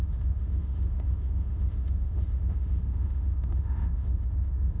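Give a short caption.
A loud, steady low rumble throughout.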